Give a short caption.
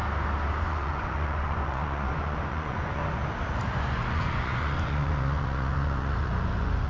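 A low engine drone running steadily, its pitch shifting slightly a couple of times.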